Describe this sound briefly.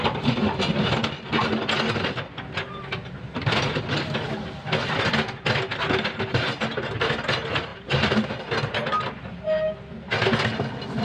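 Foton crawler excavator's engine running steadily under load, with an irregular stream of clanks, knocks and scrapes as its steel bucket works broken asphalt slabs.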